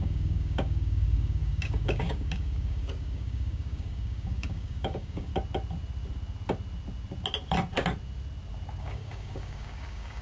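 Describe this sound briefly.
Scattered metal clinks and knocks as parts of a model Rider hot-air engine are handled and lifted off by hand.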